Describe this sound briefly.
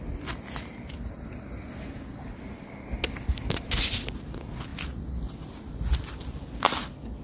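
Footsteps and small clicks of a handheld phone being carried around a parked car.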